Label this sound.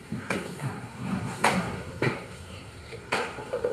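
belt pulley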